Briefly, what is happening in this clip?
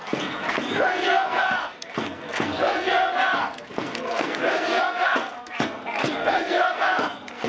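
Baseball fans' crowd chanting and shouting together in short, repeated phrases, a brief dip between each.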